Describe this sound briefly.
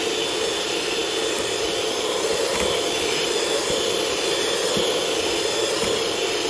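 Electric hand mixer running at a steady speed, its beaters whipping cream cheese foam in a stainless steel bowl: an even, unchanging whir.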